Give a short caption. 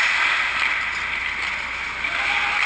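Ice hockey skates scraping and swishing on rink ice.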